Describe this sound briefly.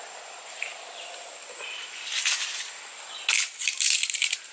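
Dry bamboo strips and dry grass rustling and crackling as they are split and handled, in irregular bursts with quiet gaps between.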